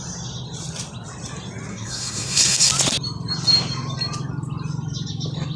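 Feathers of an Aseel rooster's wing rustling and flapping briefly as the wing is held and spread by hand, loudest about two to three seconds in.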